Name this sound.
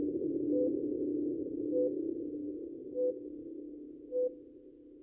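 heart monitor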